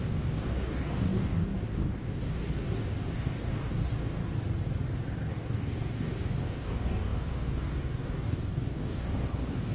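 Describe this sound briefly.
Steady engine and road noise from a motorcycle ride through city traffic: the bike's engine running, with the rumble of surrounding cars and motorbikes.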